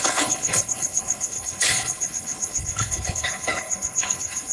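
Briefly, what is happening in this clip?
A cricket chirping in a fast, even, pulsing trill, with scattered sharp clicks and knocks over it.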